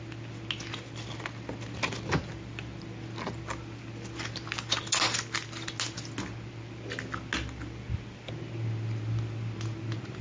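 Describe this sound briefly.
Hands working slime out of small plastic slime tubs: irregular crinkling, clicking and crackling of the thin plastic containers being opened, pressed and squeezed, mixed with sticky slime squishing, with a few louder sharp snaps.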